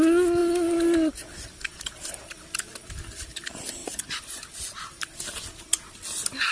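A boy's hummed 'mmm' of relish while eating: one steady held note lasting about a second near the start. Faint scattered clicks and mouth sounds of eating follow.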